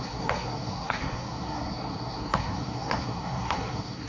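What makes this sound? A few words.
chopping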